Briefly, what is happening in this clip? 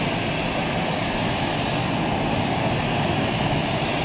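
Twin turbofan engines of an Airbus A320-family airliner running at taxi power: a steady jet roar with a thin high whistle.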